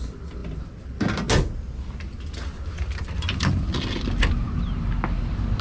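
A sharp knock about one and a half seconds in, then a few lighter clicks, over a low, steady rumble of background noise.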